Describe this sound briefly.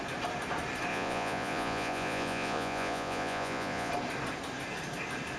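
Electric railcar of the Lauterbrunnen–Mürren metre-gauge mountain railway running steadily along the track, heard from the driver's cab. Its wheels rumble, with occasional clicks over the rail joints and a faint high whine.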